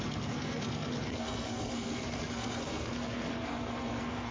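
Metal lathe running, its turning tool cutting a steel sprocket blank: a steady machine hum with one constant tone, which breaks off abruptly near the end.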